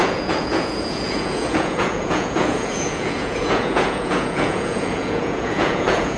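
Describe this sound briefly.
NYC Subway R142A train arriving on a curved track: steel wheels squeal against the rails in high thin tones and clack over rail joints as it rolls in and slows beside the platform.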